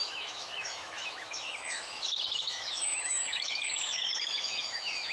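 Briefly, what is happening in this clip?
Mixed birdsong from several birds, many quick chirps and whistled phrases overlapping.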